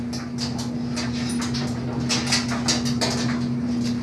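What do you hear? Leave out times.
A dog sniffing in short, irregular bursts, several loud ones among softer ones, over a steady low hum.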